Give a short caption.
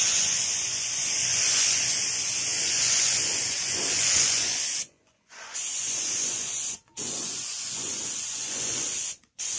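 Aerosol spray paint hissing as a glossy coat goes onto a motorcycle helmet shell.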